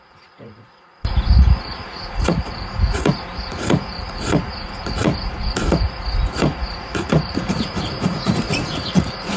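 Insects trilling steadily in summer grass, with sharp knocks repeating evenly about every 0.7 s over it. The knocks are the loudest sound and die away near the end. The sound comes in suddenly about a second in, after near silence.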